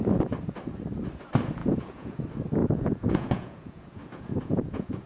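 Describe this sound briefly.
Aerial fireworks shells bursting in an irregular string of bangs, each trailing off in a rolling echo, with quicker clusters of cracks in between.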